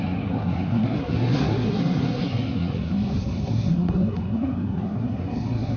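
A car running, heard from inside its cabin: a low, steady rumble.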